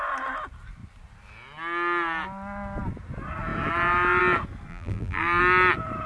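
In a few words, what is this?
cattle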